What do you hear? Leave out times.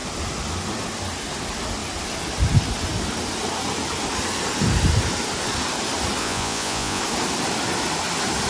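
Waterfall: a steady rush of falling water that grows slowly louder.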